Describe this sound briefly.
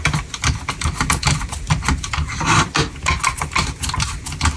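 Hands fitting a 2.5-inch SSD into a metal drive caddy.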